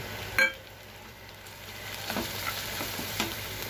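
Chopped onion, garlic and chili sizzling in oil in a frying pan just as ground spices go in, with one sharp ringing clink about half a second in. From about two seconds in a steel ladle stirs the mix, knocking and scraping against the pan a few times.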